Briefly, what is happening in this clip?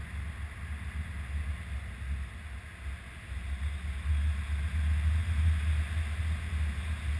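Airflow buffeting an action camera's microphone in flight under a tandem paraglider.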